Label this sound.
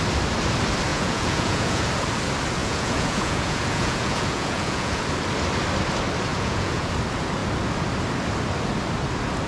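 river rapid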